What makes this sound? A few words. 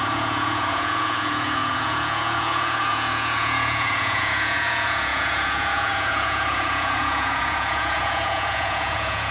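reciprocating saw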